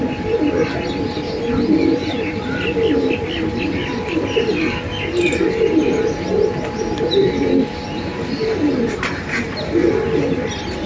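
Pigeons cooing over and over in low warbling phrases, with small birds chirping higher up and a faint steady hum underneath.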